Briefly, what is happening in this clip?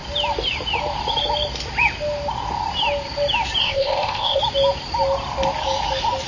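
Birds calling in the bush.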